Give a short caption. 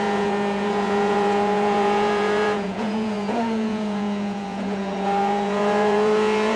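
Ferrari GT race car's V8 engine at racing speed, heard from on board: the note climbs steadily under full throttle and drops sharply at each gear change, several times over.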